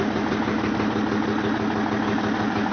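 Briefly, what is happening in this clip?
FNM (Fenemê) truck's inline-six diesel engine idling steadily, with an even firing rhythm.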